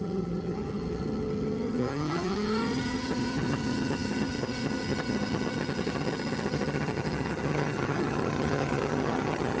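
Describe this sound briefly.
BMW S1000RR inline-four engine revved hard on the spot.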